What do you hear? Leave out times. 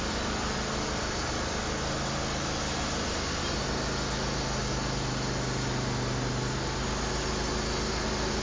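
Wood-Mizer LT15 Wide band sawmill running steadily, its band blade cutting lengthwise through a hemlock log as the head travels along the track.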